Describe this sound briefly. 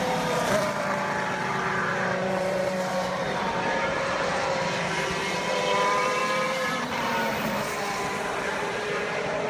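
Open-wheel race cars passing through a corner one after another, their engine notes rising and falling as each goes by, with several often heard at once.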